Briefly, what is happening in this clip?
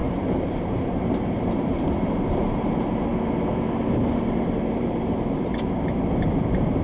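Vehicle driving on a snowy road, heard from inside the cabin.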